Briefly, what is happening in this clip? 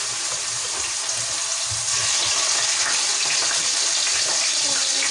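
Pieces of tuna sizzling in hot oil in a frying pan, being half-fried, with scattered crackles.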